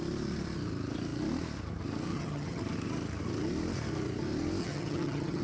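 Motorcycle engine running while riding, its pitch rising and falling again and again with the throttle over a constant low rumble.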